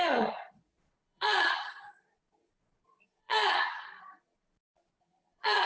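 A woman's breathy, voiced exhales of effort, four of them about two seconds apart, as she lifts and lowers through superman back-extension reps.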